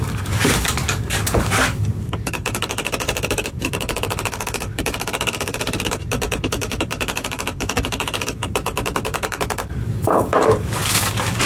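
Hand hammer tapping rapidly, about seven light blows a second, on a sheet-steel patch clamped in a wooden jig, dishing a stiffening rib into the metal. A few scattered knocks come before the run of taps, and a couple of louder knocks near the end.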